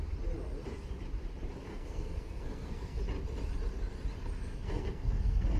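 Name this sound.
wind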